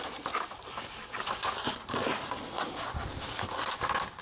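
Crinkling and rustling of a diamond-painting canvas and its glossy protective release sheet being handled and flipped over, with scattered light clicks and crackles.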